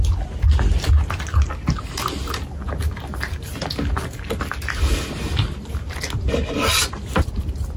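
A dog chewing and crunching a small homemade treat: a string of sharp crunches and teeth clicks, thickest in the first second and a half, with a louder crunch about seven seconds in.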